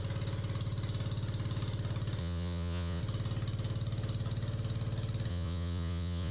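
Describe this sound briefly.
1973 Wheel Horse tractor's 10 hp Kohler K241 single-cylinder engine running steadily.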